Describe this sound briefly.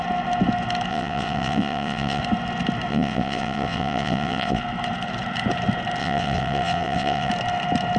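Underwater sound picked up by a submerged action camera: a dense, irregular crackle of small clicks over a steady hum of several pitched tones.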